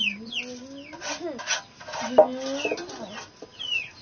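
A hen making repeated drawn-out calls while chicks give high, short, falling peeps, with the splash and slosh of water from a tilted pot. There is one sharp knock about halfway through.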